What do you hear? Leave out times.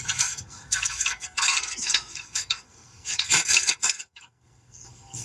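Red steel jack stand being handled and set under the car: irregular metal clinks, knocks and rattles.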